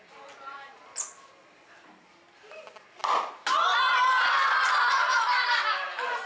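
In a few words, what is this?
film canister pop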